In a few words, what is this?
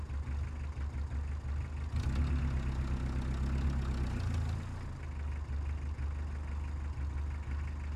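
tractor engine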